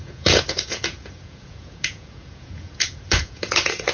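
Small plastic packaging being pried and twisted by hand, making sharp clicks and crackles: a loud click about half a second in, a few single clicks, then a quick cluster near the end. The packaging is stubborn and hard to open.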